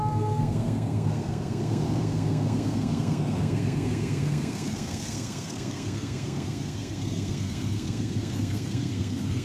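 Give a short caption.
Diesel locomotive hauling a train of fuel tank wagons approaches and passes, its engine drone growing steadily louder.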